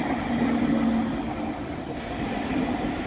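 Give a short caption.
KVB Stadtbahn light-rail train rolling past close by, its wheels rumbling and humming on the rails.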